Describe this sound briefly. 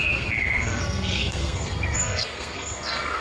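Birds singing and calling by a river: short chirps and falling whistles.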